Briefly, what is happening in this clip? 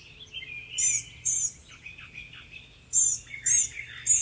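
Dawn chorus of several songbirds. Quick, very high calls in twos and threes repeat often and are the loudest sounds, over busier warbling songs.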